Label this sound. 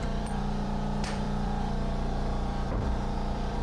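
air compressor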